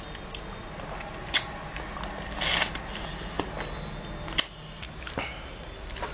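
Close-miked eating by hand: fingers squishing rice and fish curry, and chewing and sucking on fried fish, with a few sharp mouth clicks and smacks over a steady low hum.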